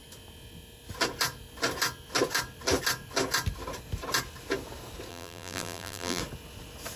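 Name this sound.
handling gear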